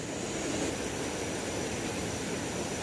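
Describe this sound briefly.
Shallow rocky river rushing steadily over stones.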